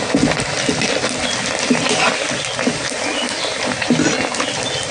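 Rice vadas deep-frying in hot oil: a steady sizzle with frequent sharp clicks and pops.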